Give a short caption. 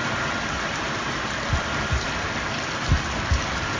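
Steady, even hiss like rain.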